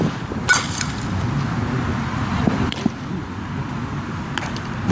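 A few sharp cracks of a softball hitting bat or glove during fielding practice, the loudest about half a second in and near the end, over wind rumbling on the microphone.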